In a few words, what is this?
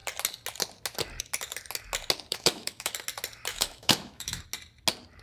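tap dancing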